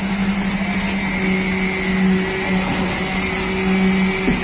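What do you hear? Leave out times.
Concrete poker vibrators running, electric motors driving flexible shafts into the fresh concrete, with a steady hum over a hiss.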